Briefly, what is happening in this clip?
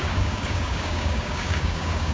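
Vehicle engine idling with a steady low rumble, with a few faint knocks over it.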